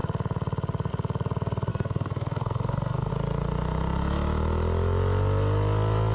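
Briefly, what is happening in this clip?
Modified Predator 212 single-cylinder four-stroke minibike engine (billet rod and flywheel, 252 cam, slide carburettor, header pipe) idling.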